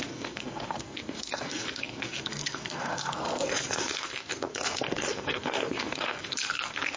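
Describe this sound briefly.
Crispy fried chicken dipped in cheese sauce being bitten and chewed.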